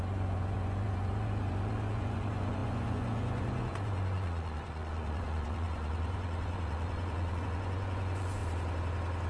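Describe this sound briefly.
Air-cooled flat-four engine of a 1972 Volkswagen Super Beetle cruising on the highway, heard from inside the cabin along with road noise.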